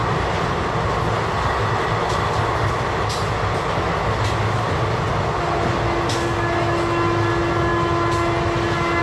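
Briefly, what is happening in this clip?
Indian Railways WAP-4 electric locomotive's horn sounding four blasts, heard from inside a coach of the train it is hauling.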